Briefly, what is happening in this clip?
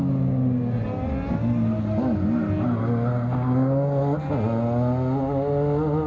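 Race car engines revving hard on a circuit, the pitch climbing and dropping again and again with throttle and gear changes as cars come through a corner.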